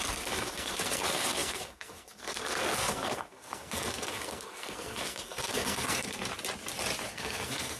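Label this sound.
wrapping paper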